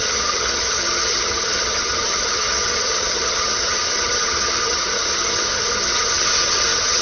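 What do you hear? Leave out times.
Steady hiss of food heating in pots on an electric hob, with a few light clicks and knocks now and then.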